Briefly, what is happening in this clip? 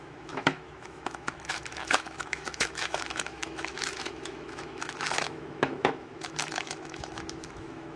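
Plastic toy packaging being opened by hand: scissors snipping and a small plastic Shopkins blind basket being pried open, giving a run of sharp clicks and crackles. Later comes the crinkle of the yellow plastic blind bag from inside the basket.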